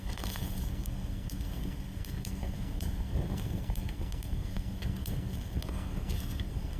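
Wood fire crackling in a stainless-steel wood gasification camp stove: a run of sharp pops and snaps through the middle over a steady low rumble.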